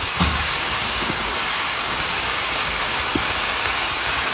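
Chicken and peppers sizzling in a hot pan of bubbling honey, a steady hiss with a few faint taps.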